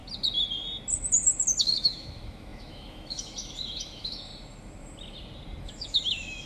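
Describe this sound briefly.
Birds chirping and calling.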